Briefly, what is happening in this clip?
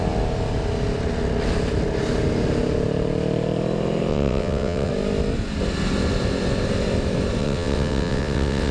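BMW S1000RR's inline-four engine running under throttle on track, its pitch rising and falling through the gears.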